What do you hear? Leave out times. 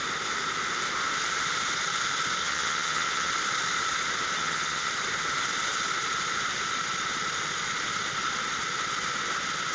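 Vertical band saw running and cutting through short lengths of log, a steady high-pitched whine over a rushing hiss.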